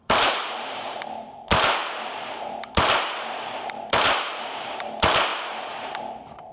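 Five unsuppressed .22 LR rifle shots from a Ruger 10/22 takedown, fired at an even pace a little over a second apart, each ringing on briefly afterwards. A few light ticks fall between the shots.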